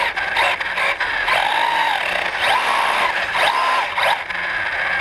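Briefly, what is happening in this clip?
A 1/8-scale brushless electric RC car's motor whining, its pitch sweeping up and down again and again as the throttle is opened and eased, over a steady rushing noise of the running car. Heard close up from a camera mounted on the car.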